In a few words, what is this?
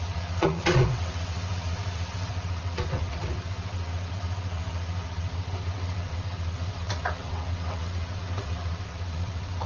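cooking pot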